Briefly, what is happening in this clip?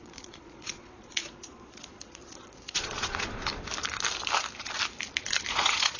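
Plastic lollipop wrapper crinkling as fingers twist and peel it off the candy.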